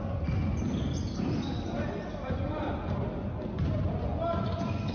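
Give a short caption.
Basketball dribbled on a hardwood gym floor during live play, with repeated bounces and indistinct players' voices, echoing in a large sports hall.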